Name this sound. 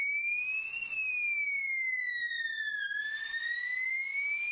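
fire alarm sounder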